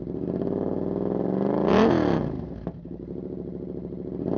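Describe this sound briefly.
Yamaha MT-07's parallel-twin engine through an SC Project full exhaust, revved by hand while stationary. Two quick throttle blips.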